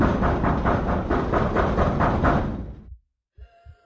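Rapid, loud pounding on a door, about four knocks a second, fading out about three seconds in.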